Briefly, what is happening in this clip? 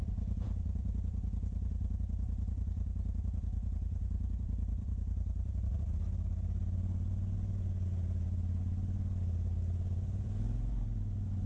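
Side-by-side UTV engine running at low trail speed, its pitch rising and falling with the throttle at around 3,000 rpm.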